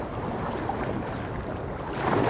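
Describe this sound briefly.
Choppy seawater lapping and splashing close to the microphone, with wind buffeting the mic.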